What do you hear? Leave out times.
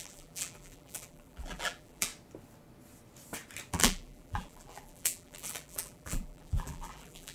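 Trading cards and packs being handled: faint, irregular clicks and rustles, a few sharper snaps among them.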